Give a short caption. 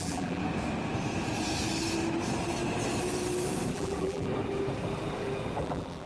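Keikyu 1500 series electric commuter train pulling away and accelerating, its motors whining in tones that climb slowly in pitch over rumbling wheel and rail noise. It grows louder as it goes.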